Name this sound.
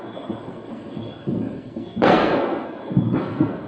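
booms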